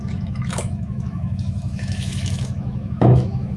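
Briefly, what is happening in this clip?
Water pouring into a plastic bowl in several short runs, with drips.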